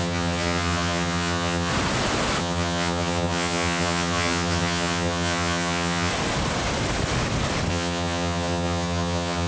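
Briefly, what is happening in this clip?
Ocean surf breaking and washing in at the shoreline, a steady loud rushing, with wind buffeting the microphone.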